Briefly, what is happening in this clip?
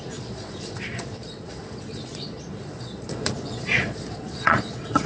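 Stone muller knocking on a flat stone grinding slab (shil and nora), a few sharp knocks.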